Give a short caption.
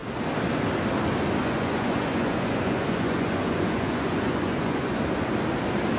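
Whitewater of the Kootenai River's falls and rapids rushing.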